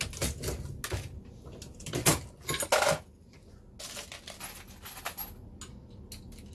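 Dillon Square Deal progressive reloading press being worked by hand, with brass cartridge cases clinking and clattering in quick runs of metallic clicks. The loudest clatter comes about two to three seconds in, and only a few scattered ticks follow.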